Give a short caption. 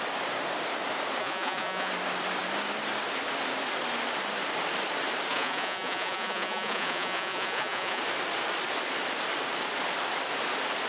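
Waterfall on a creek: a steady, loud, unbroken rush of falling and churning white water.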